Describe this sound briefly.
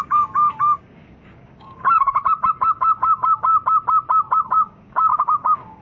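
Zebra dove (perkutut) singing.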